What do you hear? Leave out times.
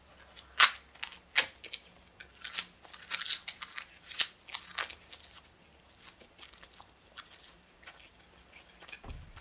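Close-up biting and crunchy chewing of thin sheets of edible colored paper, heard as clusters of crisp crackles with short pauses between.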